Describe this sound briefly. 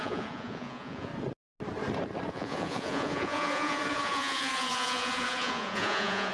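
Supercar engines running hard past the track, their pitch gliding as they go.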